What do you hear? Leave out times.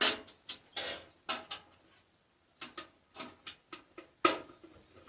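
Screwdriver and screws working against a steel computer case's drive cage.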